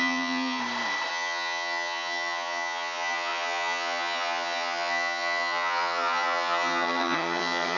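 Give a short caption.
Hair dryer running steadily: a rush of air with a constant high whine.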